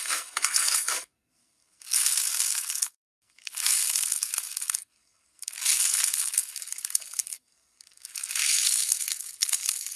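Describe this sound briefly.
Slime being squeezed, kneaded and stretched by hand, crackling and popping in bursts of many quick clicks.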